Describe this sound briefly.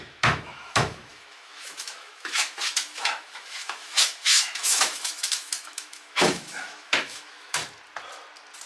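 Plywood wall panel being shoved and knocked into place by hand.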